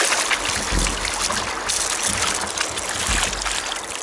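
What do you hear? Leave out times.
Sea water splashing and sloshing against the side of a kayak in uneven surges as a hooked bonito is brought alongside and lifted out.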